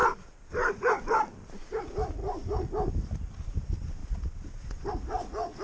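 A dog giving short yelping barks in several quick runs, with pauses between them.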